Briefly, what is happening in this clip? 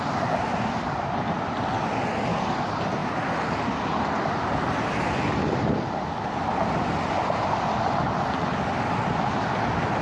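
Steady noise of car traffic passing on the bridge roadway beside the sidewalk, with no single event standing out.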